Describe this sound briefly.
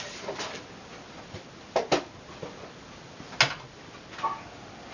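Altar vessels being handled and set down while the altar is prepared for the offertory.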